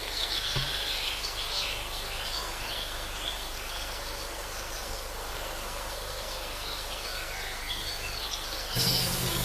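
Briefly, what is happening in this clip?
Small birds singing, faint over a steady background hiss.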